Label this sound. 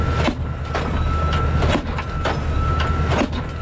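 post driver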